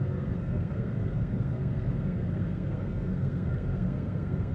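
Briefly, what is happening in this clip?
Steady low rumble of a diesel pickup truck heard from inside the cab, engine and road noise.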